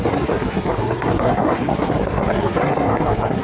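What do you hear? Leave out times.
Wind buffeting the microphone and water washing along a sailboat under way.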